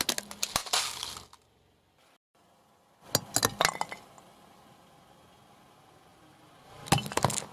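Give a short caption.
A car tyre rolling over plastic toys and household objects and crushing them one after another.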